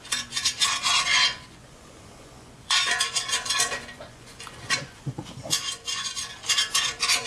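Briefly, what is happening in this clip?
A thin metal tool scraping and clinking against the inside of a removed cast oil pan, the pan ringing faintly, in two spells with a short pause between, as the bottom of the sump is probed for debris.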